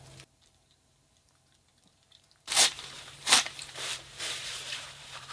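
Crunching, crinkling handling noises: a few sharp loud strokes about two and a half seconds in, then softer rustling, over a low steady hum. Before them a steady hum cuts off suddenly to near quiet.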